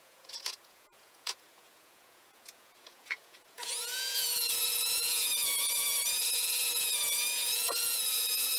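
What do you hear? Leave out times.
A few small clicks and taps of metal parts being handled.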